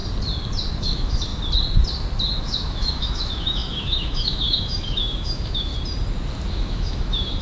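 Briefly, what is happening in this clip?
A small songbird singing.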